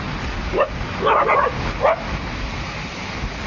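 Steady heavy rain, with a dog giving a few short barks and yips between about a half and one and a half seconds in.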